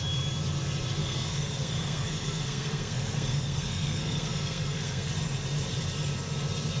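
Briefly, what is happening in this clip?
Air Tractor 402B's turboprop engine and propeller running, heard from the cockpit.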